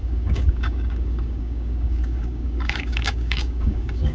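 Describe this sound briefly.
Photo prints and a cardstock sticker strip being slid and repositioned on a paper scrapbook page: scattered short paper rustles and light taps in a few clusters, over a steady low hum.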